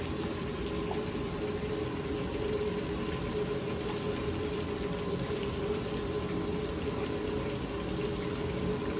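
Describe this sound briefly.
Pieces of lobster claw deep-frying in a wok of oil at a full, rolling boil, the oil bubbling and sizzling steadily over a high gas wok burner; a quick par-fry at high heat.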